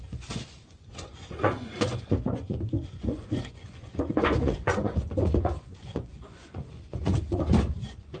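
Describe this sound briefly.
Lid of a metal pail dust bin being unfastened and worked off, with many irregular metallic clanks, clicks and rattles.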